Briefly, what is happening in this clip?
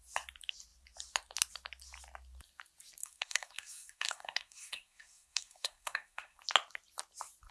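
Fingertips and palms pressing and sliding over a mannequin head's slick, product-coated face in a facial massage. They make a rapid, irregular run of sticky, wet crackles and small clicks.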